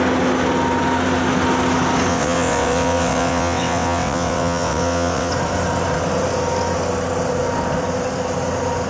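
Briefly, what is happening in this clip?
Bobcat S570 skid-steer loader's diesel engine running at steady working speed while driving a hydraulic sweeper broom across milled asphalt, a steady engine drone with a hydraulic hum and a brushing hiss, loudest as the machine passes closest.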